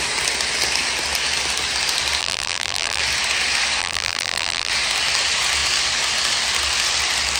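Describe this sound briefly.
Model train cars rolling past on the track.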